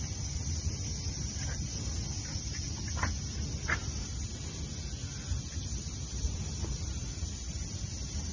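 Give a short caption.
Insects chirring in a steady high-pitched drone, with a few faint clicks.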